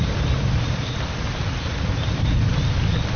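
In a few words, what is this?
rain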